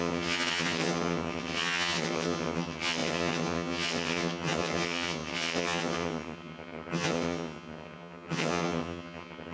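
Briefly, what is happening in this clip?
Black Label 'Twisted Twins' 200-shot (2x100) firework barrage cake firing shot after shot.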